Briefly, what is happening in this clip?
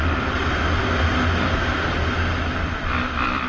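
Enduro motorcycle engine heard close up from an onboard camera while riding, its pitch rising and falling with the throttle, with a few knocks along the way.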